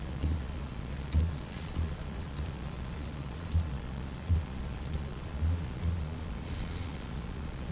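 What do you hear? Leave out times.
Computer keyboard keystrokes, a dozen or so separate clicks at an uneven pace while an email address is typed, over a steady low hum.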